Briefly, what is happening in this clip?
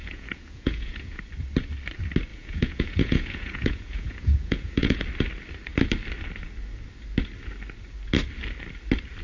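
Fireworks display.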